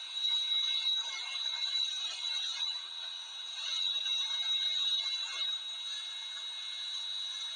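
Sukhoi Su-30MKI fighter jet running on the ground: a steady high turbine whine over a continuous rushing hiss.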